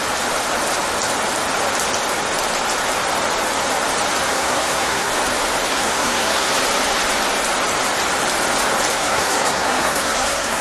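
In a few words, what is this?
rain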